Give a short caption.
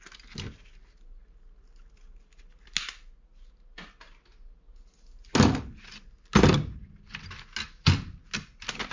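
Cordless drill spinning in short bursts, each a brief rising whine, as it runs screws out of a POS terminal's case.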